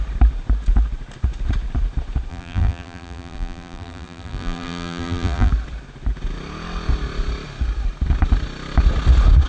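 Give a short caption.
Yamaha WR250R's single-cylinder four-stroke engine running as the dirt bike is ridden along a forest trail.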